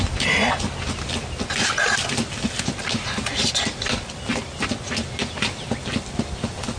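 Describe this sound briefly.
A shot wild turkey flopping in the grass.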